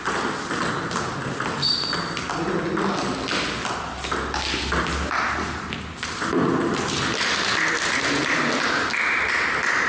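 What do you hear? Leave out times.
Table tennis rally.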